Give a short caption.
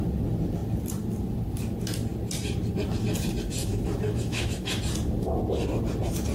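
A small hand tool scratching and rubbing over a transfer on an MDF picture frame, in quick, irregular short strokes, faint over a low steady hum.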